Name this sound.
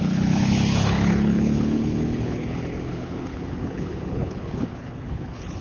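vehicle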